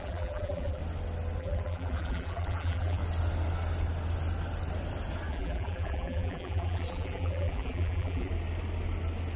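A vehicle on the move: a steady low drone with an even rushing noise over it.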